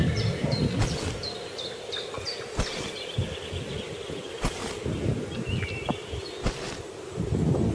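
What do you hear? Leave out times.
Wild birds chirping and calling in short, varied high phrases.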